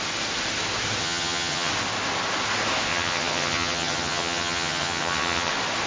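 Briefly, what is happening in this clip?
Pressure washer wand spraying water onto a motorcycle: a loud, steady hiss of spray.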